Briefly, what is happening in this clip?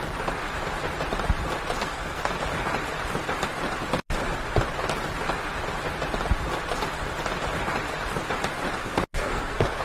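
Steady rain pattering, an even hiss of many fine drops, with no change in strength.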